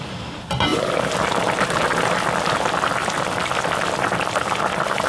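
Soy-braised chicken stew at a rolling boil in a pot over high heat: dense bubbling and popping, muffled under the lid at first, then jumping much louder with a click about half a second in as the lid comes off.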